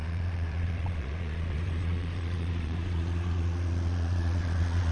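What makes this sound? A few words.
light aircraft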